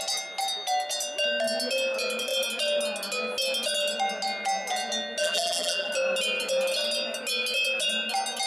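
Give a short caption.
A row of cowbells of different sizes hung from a wooden pole, struck rapidly with a stick to play a tune: quick, ringing metallic notes that change pitch without pause.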